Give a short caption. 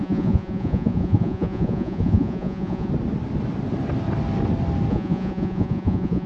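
Motorboat running under way through rough water, with strong wind buffeting the microphone; the engine is a faint steady tone under the loud wind noise.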